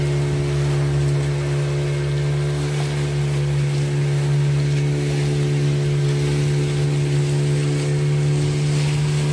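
Fishing boat's engine running under way at a steady speed: an even, unchanging drone.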